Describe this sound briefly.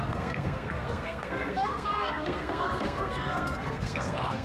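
Overlapping voices of spectators around the track, talking and calling out, with no single clear speaker.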